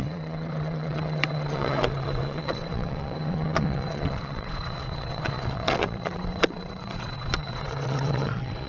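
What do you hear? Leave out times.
Sharp plastic clicks and knocks from the body and parts of a Traxxas X-Maxx RC monster truck being handled. Under them runs a steady low hum that drifts slightly in pitch.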